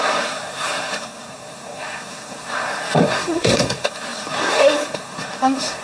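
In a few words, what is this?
football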